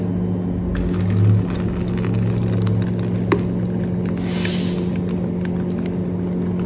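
Water and soft cooked macaroni tipped from a coffee mug into a plastic colander, faintly dribbling and squishing, with a few light clicks.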